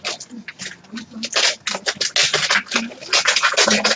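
Hockey card pack wrapper crinkling and cards being slid and shuffled through the hands, in irregular bursts of papery rustling.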